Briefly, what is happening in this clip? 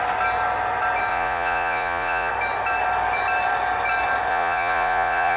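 HO-scale model diesel locomotive's onboard sound playing a steady diesel engine drone with a bell ringing in an even rhythm as the train pulls slowly out of the yard.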